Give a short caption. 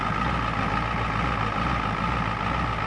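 1993 Ford F-250's 7.3-litre IDI non-turbo V8 diesel idling steadily. Its owner says the injection pump and fuel pump are going out on it.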